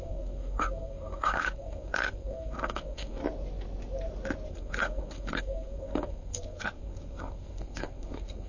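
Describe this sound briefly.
Close-miked chewing of a crunchy food.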